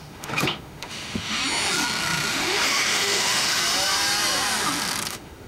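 Two sharp clicks at a closet door, then its hinges creaking for about four seconds, wavering up and down in pitch, before cutting off suddenly.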